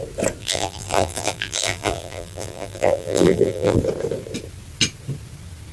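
Hands squeezing a gel-filled plastic gummy-bear squishy toy and moving through water beads in a glass dish: a run of sharp sticky clicks and soft squishing that stops about five seconds in.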